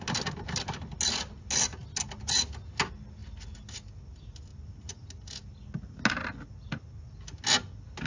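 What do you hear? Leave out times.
Socket ratchet clicking in short runs as terminal nuts are undone, along with separate clicks and knocks of tools and parts.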